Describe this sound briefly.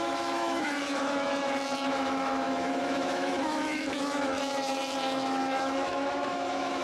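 Several Moto2 bikes' Triumph 765 cc three-cylinder engines at high revs as a group goes through a corner. The engine notes overlap and their pitch steps up and down with gear changes.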